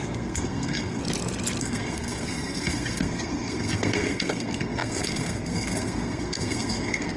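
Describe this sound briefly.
Scattered sharp clicks and rattling.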